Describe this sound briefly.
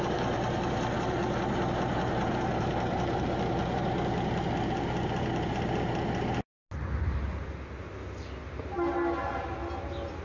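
Diesel engine of a small rail vehicle running steadily. After a cut, a train horn sounds briefly.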